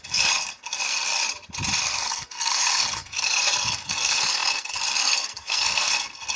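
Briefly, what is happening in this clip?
Manual chain block hoisting an engine.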